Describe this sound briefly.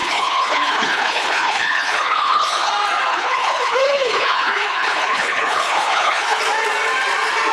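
A basketball bouncing on a hardwood gym floor in a reverberant hall. Many overlapping crowd and player voices talk and shout throughout, with sharp knocks and impacts scattered through.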